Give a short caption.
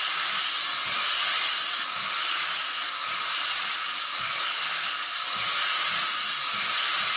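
Total electric angle grinder running steadily with a high whine, its abrasive disc worked over the face of a hardwood slab.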